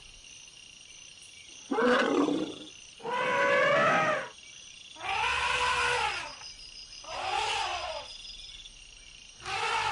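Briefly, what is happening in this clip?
Elephant trumpeting.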